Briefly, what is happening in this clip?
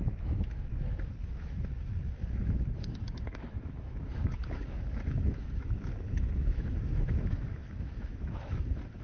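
Mountain bike rolling fast down dry dirt singletrack: knobby tyres rumbling over the ground, the bike rattling, and wind buffeting the microphone.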